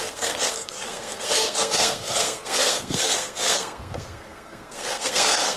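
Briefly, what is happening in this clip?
Spatula spreading a coarse, crunchy chocolate crumb mixture across a silicone baking mat.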